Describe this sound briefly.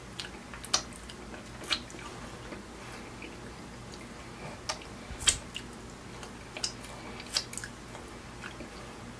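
Wet mouth clicks and smacks of a man chewing and licking sauce off his fingers, scattered and irregular.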